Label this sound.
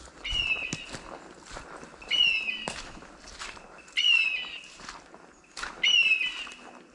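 dog beeper collar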